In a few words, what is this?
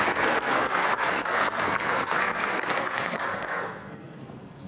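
audience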